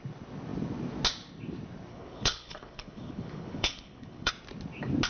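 Mason's hammer tapping on stone slabs as they are bedded into mortar: about six sharp, irregularly spaced knocks, some with a short high ring.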